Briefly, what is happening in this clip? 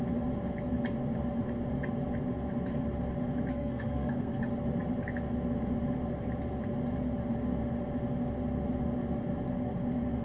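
A cat licking and chewing wet flaked tuna cat food from a hand-held dish: many small, wet clicks, busiest in the first two-thirds, over a steady hum.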